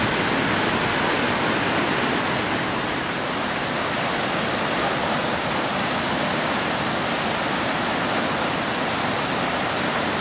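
Whitewater rushing steadily down an artificial slalom course and pouring over a concrete weir: a continuous, even roar of churning water.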